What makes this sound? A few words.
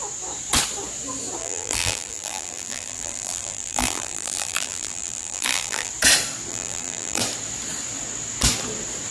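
chopping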